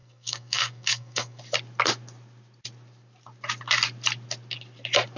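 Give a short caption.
Tarot cards being shuffled, drawn and laid down.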